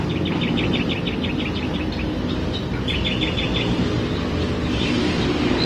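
Small birds chirping: a rapid run of short high chirps, then a quicker cluster of notes and a single chirp near the end, over a steady low outdoor rumble.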